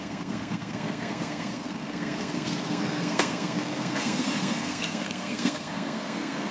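Steady low drone of a double-decker bus's engine and cabin as it drives along, with a few sharp rattles or clicks, the loudest about three seconds in.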